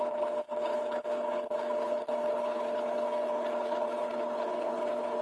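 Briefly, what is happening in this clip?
Metal lathe running steadily with a constant whine of several steady tones from its motor and drive.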